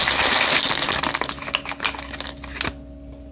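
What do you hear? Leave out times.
Thin plastic piping bags crinkling as they are squeezed and shaken, with plastic beads spilling out of them into a bowl.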